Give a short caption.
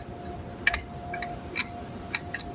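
Small, sharp plastic clicks and taps as a model railway coach body and its small parts are handled.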